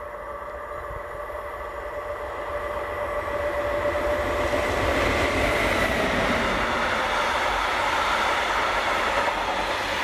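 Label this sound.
freight train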